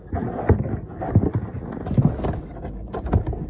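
Light handling noises: scattered soft knocks and clicks as a boxed toy's cardboard-and-plastic packaging is handled.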